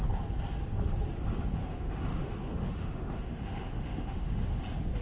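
Steady low wind rumble on the microphone over faint outdoor city ambience.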